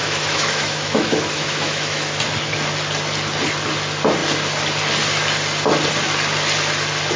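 Chicken pieces sizzling as they are stir-fried (bhuna) in a nonstick wok, with a steady hiss. A wooden spatula scrapes and knocks against the pan a few times, most sharply about six seconds in.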